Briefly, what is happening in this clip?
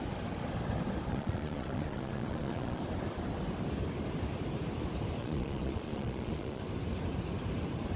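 Wind buffeting the microphone over the steady rush of a river running through rocky falls and rapids.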